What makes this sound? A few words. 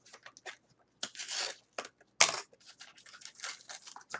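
packaging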